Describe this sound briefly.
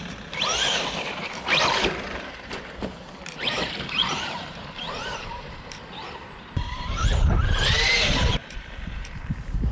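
Arrma Big Rock V3 3S RC monster truck's brushless electric motor whining, its pitch rising and falling as the truck speeds up and slows.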